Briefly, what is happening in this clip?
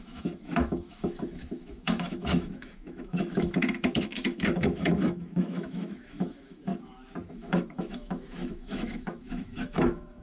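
Assembly handling of an ice shuttle's textured side panels and mounting hardware on a wooden workbench: irregular clicks, knocks and rubbing as the parts are turned over, fitted together and set down.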